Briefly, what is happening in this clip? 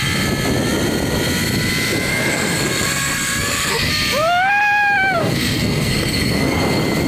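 Zipline trolley pulleys running along the steel cable, with wind on the microphone.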